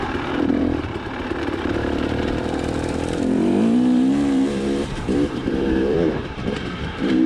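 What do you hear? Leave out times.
2019 KTM 300 XC-W TPI two-stroke dirt bike engine being ridden on a trail, revving in repeated throttle bursts with its pitch rising and falling, including a run of quick throttle blips.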